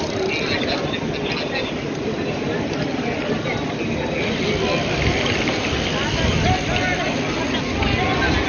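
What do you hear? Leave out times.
Street ambience of people talking as bicycles ride past.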